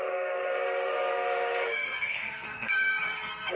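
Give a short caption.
Multi-note steam chime whistle of a 4-6-2 Pacific steam locomotive blowing two long blasts, the first dropping a little in pitch as the engine passes.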